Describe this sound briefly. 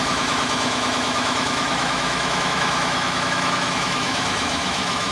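Inboard marine diesel engine running steadily, heard close up through its open engine-bay hatch.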